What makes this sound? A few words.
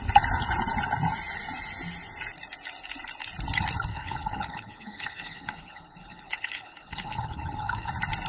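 scuba bubbles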